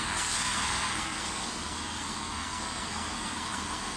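ScotRail Class 170 diesel multiple unit's engines running with a steady low rumble, with a short hiss about half a second in.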